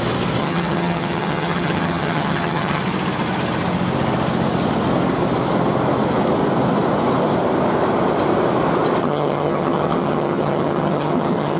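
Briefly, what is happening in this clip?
Miniature railway diesel locomotive and train approaching, its running noise growing louder as it nears.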